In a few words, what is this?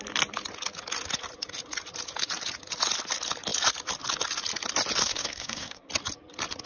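plastic bag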